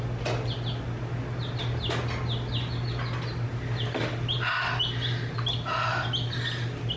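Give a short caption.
Baby silkie chicks peeping over and over in short high chirps. A few sharp clicks and some rustling come from the wire cage as food is put in.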